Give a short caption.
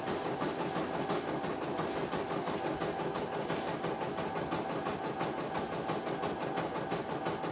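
CNY computerized embroidery machine stitching a design: a steady, fast rattle of needle strokes. The machine is on a test run that it finishes smoothly, without any trouble.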